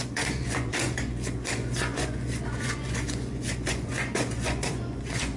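A deck of tarot cards being shuffled by hand: a run of short, irregular card snaps and slides, roughly two a second.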